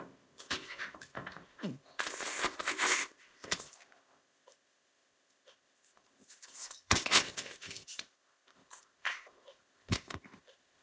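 Scraping and crinkling as a new bronze-alloy acoustic guitar string is handled and uncoiled. The noise comes in irregular bursts, with a sharp click about halfway through.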